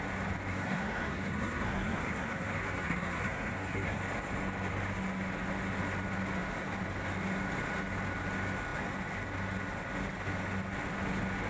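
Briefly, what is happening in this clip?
Rice combine harvester running steadily while cutting.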